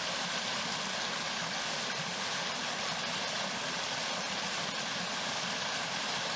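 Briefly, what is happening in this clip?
Small forest stream pouring over a fallen log in a low cascade: a loud, steady rush of water with no break.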